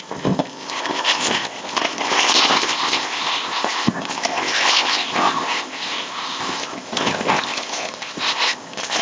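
Sea water sloshing and splashing, with irregular knocks and rustles of gear being handled close to the microphone.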